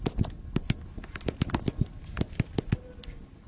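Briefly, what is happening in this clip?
Basset hound's claws clicking on a ceramic tile floor as it walks, many sharp separate ticks in uneven bursts.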